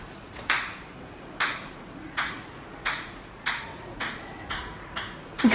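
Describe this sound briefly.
A small hard ball pinging against a tiled floor as two cats bat it back and forth.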